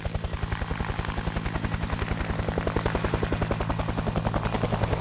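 UH-1 Huey helicopter in flight: its two-bladed main rotor beating in a fast, even wop-wop of about ten blade slaps a second over a steady low hum from the engine and drivetrain.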